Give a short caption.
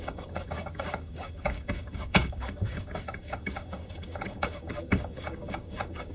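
Plastic spatula scraping and tapping on a hex-patterned hybrid frying pan while stirring finely chopped broccoli.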